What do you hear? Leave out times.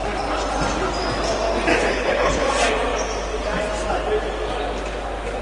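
Distant, echoing chatter of players' voices in a large indoor sports hall.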